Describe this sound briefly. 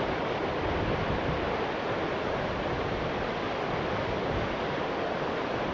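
Floodwater pouring through an open dam spillway and churning in the river below: a steady rushing roar.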